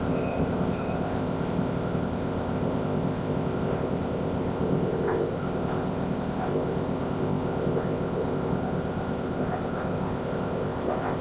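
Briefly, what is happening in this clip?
Steady ride noise inside a moving tram car: an even rumble and hiss from the running tram, with faint whining tones that come and go.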